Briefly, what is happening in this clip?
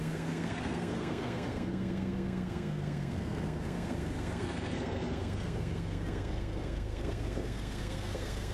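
MBTA commuter rail train passing close by: bilevel coaches rolling past with a steady wheel-on-rail rumble and some shifting low tones.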